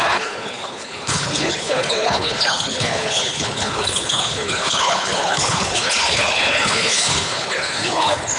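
Players' chatter and calls echoing in a large gym, with a few sharp thuds of a volleyball being hit or bounced, the loudest about five and a half seconds in.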